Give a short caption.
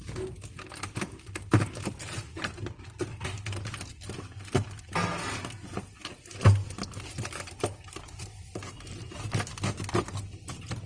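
Irregular taps, knocks and rustles of things being handled inside an opened refrigerator freezer compartment, with a few sharper knocks.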